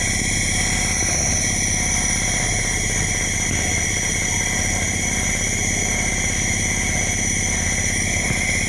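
Compressor nebulizer running steadily, its pump humming and the mist hissing through the medicine cup and mask.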